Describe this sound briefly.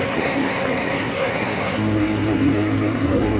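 A dredging vessel's engine running steadily.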